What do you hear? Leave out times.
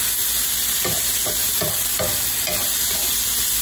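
Vegetables sizzling steadily as they fry in olive oil in a frying pan, with a wooden spatula knocking against the pan now and then as they are stirred.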